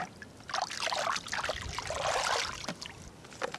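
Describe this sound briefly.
Shallow muddy water splashing and trickling in irregular bursts, stirred by hands around plastic-cup fish traps.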